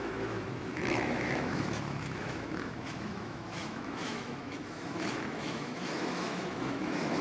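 Motocross bikes' engines revving and easing off as riders work around a dirt supercross track, with more than one bike running at once. The engine note swells about half a second in.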